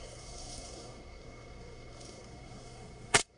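A WE Hi-Capa 5.1 gas blowback airsoft pistol fires a single shot through a chronograph near the end, one sharp loud crack, with a much fainter click a third of a second after. The shot, a 0.20 g BB, clocks about 349 fps. Before it there is only light handling rustle.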